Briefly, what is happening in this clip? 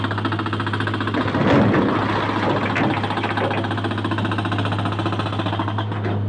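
Sany excavator working in broken rock: its diesel engine drones steadily while the steel bucket scrapes and crunches through the stone.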